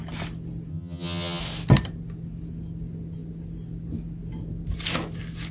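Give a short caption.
Hands handling cables and packaging: scattered rustling and small clicks.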